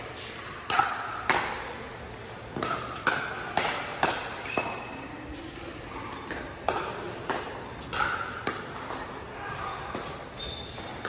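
Pickleball rally: paddles hitting the plastic ball and the ball bouncing on the court, a quick run of sharp pocks, often about half a second apart, ringing in a large hall.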